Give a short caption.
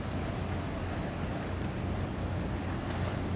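Low steady engine drone from harbour tugboats pushing a large container ship off its berth, heard across the water with wind noise on the microphone.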